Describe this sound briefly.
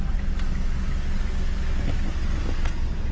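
Steady low hum of a car's engine and road noise heard from inside the cabin as it creeps through slow, congested traffic.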